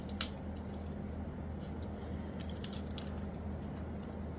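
Glass nippers nipping a small strip of glass cutoff: a sharp snip about half a second in, then a few faint small clicks near the middle, over a steady low hum.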